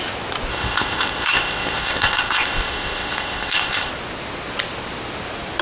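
Lever-action rifle being handled at its receiver: a string of about ten sharp metallic clicks, irregularly spaced, some in quick pairs.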